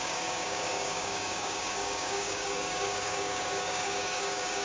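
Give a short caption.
A CNC machining center milling an aluminum profile: the spindle and cutter give a steady run with several faint held tones, under a constant hiss from a hand-held spray nozzle blasting coolant mist onto the cut.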